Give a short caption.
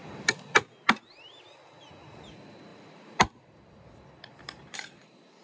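Hammer striking a wood chisel to cut a hinge mortise in a wooden frame.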